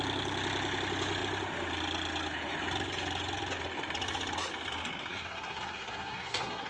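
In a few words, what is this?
tractor engine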